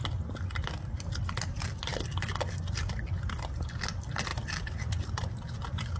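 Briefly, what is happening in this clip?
A Virginia opossum and a raccoon chewing dry kibble: a steady run of irregular crunches and smacking bites. A steady low hum lies underneath.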